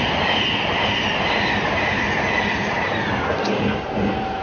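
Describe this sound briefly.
Class 390 Pendolino electric train passing at 125 mph.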